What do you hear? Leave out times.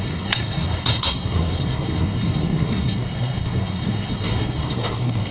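Sliced onions, garlic and green chilies sizzling in hot oil in a metal wok while being stirred.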